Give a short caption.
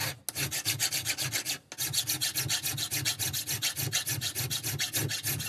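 Hand file scraping back and forth across the rusty frame of an old G-clamp held in a vise, cutting it down to bright metal. After a short quiet start comes a fast, unbroken run of strokes.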